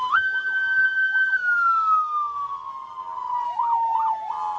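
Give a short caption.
Police vehicle sirens sounding together: one tone repeatedly jumps up in pitch and slowly falls.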